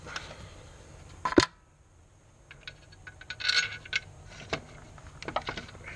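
Scattered metallic clinks and knocks of hand tools and parts in a car's engine bay during alternator work, with one sharp knock about a second in and a quick run of clinks near the middle.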